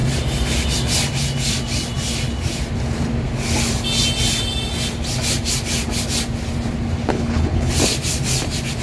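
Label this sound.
fabric rubbing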